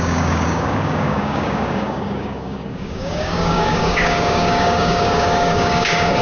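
Steady outdoor background noise for about three seconds. After a brief dip, a steady high hum slides in and holds, with a few sharp clicks over it.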